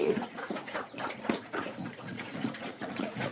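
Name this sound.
pig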